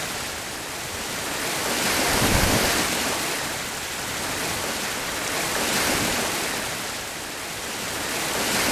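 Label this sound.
ocean waves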